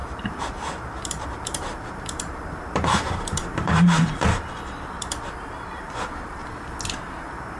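Scattered quiet clicks and taps at a computer, with a cluster of louder knocks and thumps about two and a half to four seconds in.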